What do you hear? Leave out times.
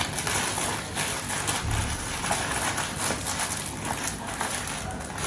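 A cloth rubbing and wiping over a packaged grocery item, with soft rustling and small scattered taps from the package being handled.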